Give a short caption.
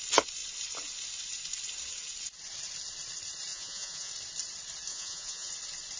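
Tomatoes and peppers sizzling in a frying pan over wood coals.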